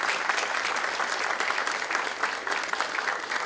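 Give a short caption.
A roomful of people applauding.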